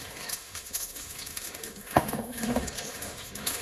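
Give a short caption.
Kitchen handling noises: cookware and a bottle being moved about on the stove and counter, with two short knocks.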